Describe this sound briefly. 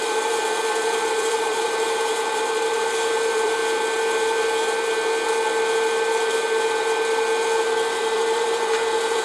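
Orville Redenbacher's hot air popcorn popper running, its fan motor blowing steadily with a constant whine and no popping.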